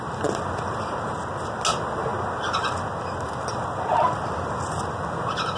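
A cockatoo nibbling a piece of sweet potato held in its foot: scattered beak clicks and small crunches about a second apart, the sharpest about one and a half seconds in.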